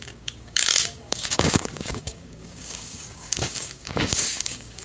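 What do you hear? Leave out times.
Irregular clicks, snaps and short scrapes of small plastic and metal spinning-top parts being handled and fitted together, with a few louder snaps: knock-off Beyblade tops being assembled.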